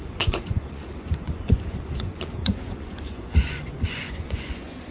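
Wooden rolling pin rolling out a thin sheet of dough on a wooden board: soft low thuds and small knocks as the pin rolls and is pressed down, with three short swishes of hands sliding over the dough a little past the middle. It goes quieter near the end.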